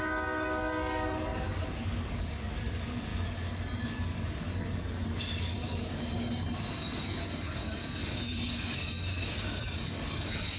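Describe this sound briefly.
A freight train of autorack cars rolls past with a steady low rumble.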